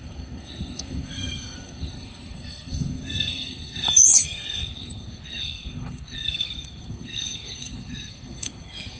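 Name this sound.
bird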